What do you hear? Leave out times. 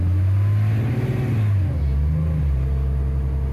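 Transit bus's Cummins ISL diesel engine accelerating, heard from inside the bus.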